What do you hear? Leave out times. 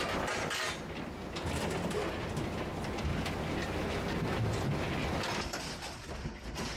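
Rattling and knocking of a livestock truck's metal pens, gates and ramp: a continuous metallic clatter made up of many small knocks.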